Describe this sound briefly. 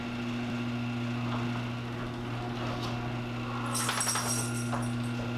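Electric garage door opener running as the overhead door rises.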